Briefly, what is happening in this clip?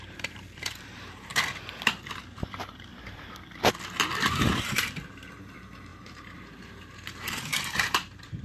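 Handling noise of toys being moved by hand close to the microphone: irregular clicks and knocks with several short bursts of scraping and rubbing.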